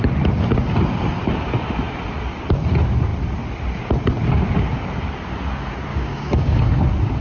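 Aerial firework shells bursting: an irregular run of sharp bangs and cracks, several in quick clusters, over a low rumble.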